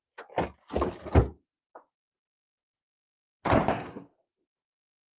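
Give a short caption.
Eating noises close to the microphone: a string of short, irregular scrapes, clicks and crunches from utensils on a dish and chewing, with brief silent gaps between them.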